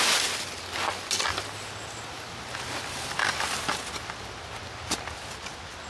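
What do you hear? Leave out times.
Gravel and clay being dug from a creek bank with a hand tool and scooped into a plastic gold pan: irregular scrapes and crunches of soil and stones.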